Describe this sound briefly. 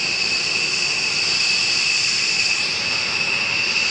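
Rockwell B-1B Lancer's four General Electric F101 turbofan jet engines running at taxi power: a steady high turbine whine over jet rumble.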